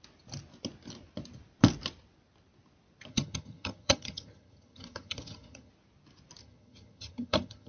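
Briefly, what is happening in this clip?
Irregular small clicks and taps of an HP Stream 11 laptop's circuit board and plastic case being handled, as the motherboard is worked loose from the chassis. They come singly and in short clusters, with brief quiet gaps between them.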